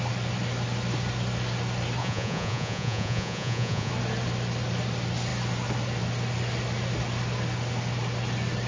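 A steady, low machine hum with an even hiss over it, unchanging throughout; a faint short tick about halfway through.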